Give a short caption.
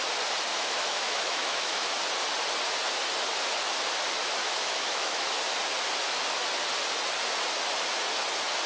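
Brooks Falls and the river rapids below it rushing: a steady, even wash of falling water that does not change.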